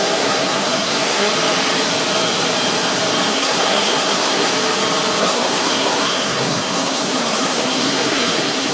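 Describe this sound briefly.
Rolls-Royce Trent XWB turbofans of a taxiing Airbus A350-900.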